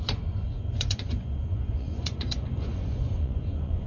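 Ratchet wrench clicking in short runs as it tightens the nut on the AC compressor's hose fitting, a few sharp clicks with pauses between strokes, over a low steady rumble.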